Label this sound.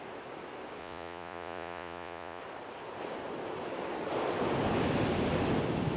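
ocean waves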